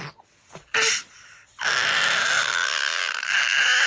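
Baby's breathy vocal sounds: two short breaths or gasps, then a long raspy, breathy sound lasting about two and a half seconds.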